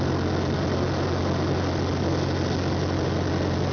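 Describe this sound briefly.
Cessna 172's piston engine and propeller droning steadily in flight, heard inside the cabin. The drone holds an even low pitch and level throughout, with no change in power.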